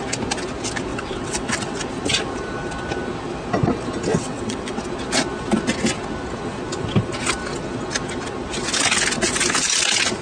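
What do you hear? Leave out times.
Table knife spreading icing over crisp baked pastry layers: scattered light scrapes and taps.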